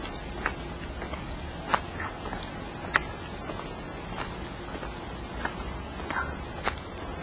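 Dense, steady high-pitched insect chorus, with light footsteps on a stone path as irregular soft clicks about once a second.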